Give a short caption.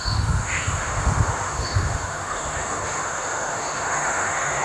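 Outdoor ambience: wind gusting on the microphone in low rumbles, over a steady high insect drone and a few faint bird chirps.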